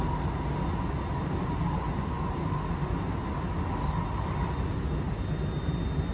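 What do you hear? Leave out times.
Running noise inside a JR West 223 series 2000 subseries motor car, which has a Hitachi IGBT traction inverter, cruising at speed: a steady heavy rumble of wheels on rail and traction motors under a faint steady high whine.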